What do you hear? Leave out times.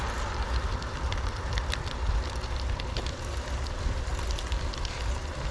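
Riding a bicycle without suspension, with wind rumbling on a handlebar-mounted camera mic over a steady hiss of tyres on asphalt, and scattered clicks and knocks as the frame rattles over bumps.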